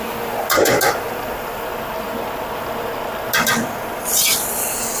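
A metal cooking utensil clinking against an aluminium pot while raw chicken pieces are stirred. Sharp clinks come about a second in and again after three seconds, with a brief scrape soon after, over a steady background hum.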